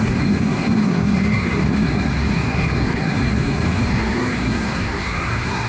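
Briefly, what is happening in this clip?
DCK KQU160 handheld electric paddle mixer running steadily, its motor whining as the spiral paddle churns a heavy cement-and-sand mortar in a plastic tub.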